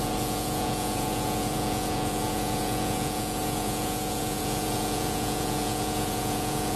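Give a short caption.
Automotive paint spray gun spraying black acrylic sealer onto a plastic bumper cover.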